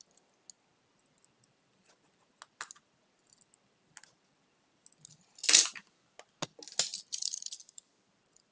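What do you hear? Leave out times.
A small cardboard product box handled and cut open with a utility knife.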